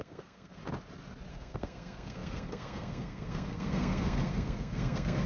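Strong wind buffeting the microphone: a low, rumbling rush that builds over the first few seconds and then holds loud.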